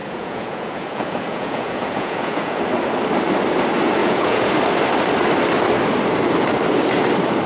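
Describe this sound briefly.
Freight train of mostly empty container flat wagons behind a DD51 diesel locomotive rolling past.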